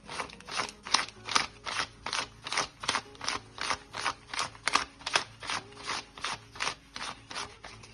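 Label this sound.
banknotes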